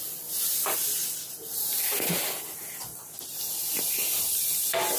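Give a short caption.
Soft, steady hiss of a frying pan over a gas burner, with a few light knocks of the pan or spoon.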